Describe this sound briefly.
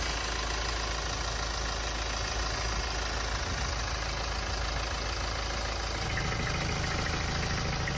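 Hyundai Tucson's CRDi four-cylinder diesel engine idling steadily with the bonnet open.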